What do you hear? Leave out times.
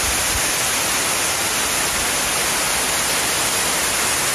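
Waterfall splashing down a rock face into its pool.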